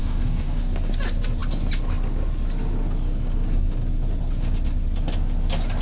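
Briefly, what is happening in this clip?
Inside the car of a 183-series electric train: a steady low hum from the onboard equipment.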